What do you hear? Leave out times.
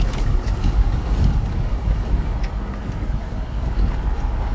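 Cabin noise inside a ZEV Electric T3-1 three-wheeled electric trike driving on rough, broken road.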